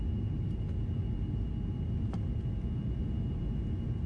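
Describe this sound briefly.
Boeing 737-300's CFM56-3 turbofan engines running during the climb after takeoff, heard from inside the cabin over the wing.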